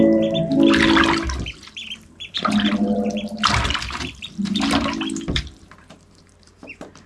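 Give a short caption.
Call duck and East Indies ducklings peeping in short high chirps while paddling and splashing in a shallow tub of water.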